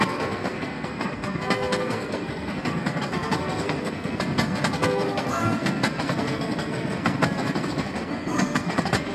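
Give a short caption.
Locomotive-hauled Taiwan Railway Chu-Kuang passenger train rolling past, its wheels rumbling and clicking over the rail joints with a steady clickety-clack.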